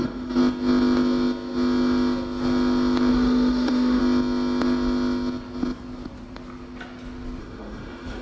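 Microphone feedback through the room's public-address system: a loud, steady, low howl with overtones that holds for about six seconds and then cuts off sharply.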